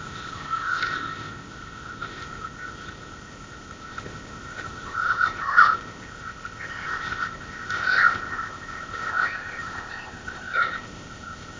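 Children's muffled shrieks and squeals, several short pitch-bending cries with the loudest about halfway through and again about two-thirds through, over a faint steady high tone.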